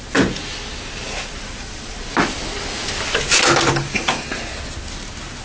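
A few single knocks on a hard floor, then the loudest sound, a sharp clack with a short rattle just before three and a half seconds in, as a wooden door's handle and latch are worked and the door is pulled open, followed by a few small clicks.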